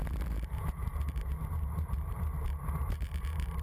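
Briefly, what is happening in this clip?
Steady low rumble of wind buffeting the microphone of a bicycle-mounted camera, mixed with tyres rolling on asphalt, during a fast downhill ride.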